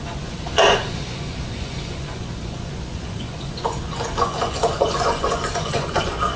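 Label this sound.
liquid pouring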